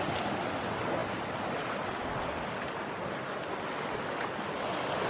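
Lake Superior surf breaking and washing over the rock ledges of the shoreline: a steady, even rushing.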